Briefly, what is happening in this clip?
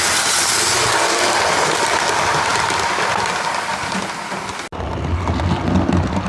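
Model trains running on a layout. A rake of coaches rolls past close by.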